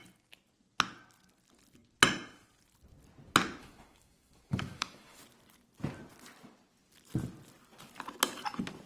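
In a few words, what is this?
thuds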